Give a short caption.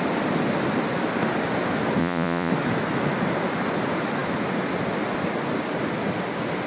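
Ocean surf breaking steadily on a flat sandy beach, a continuous wash of noise, with wind on the microphone.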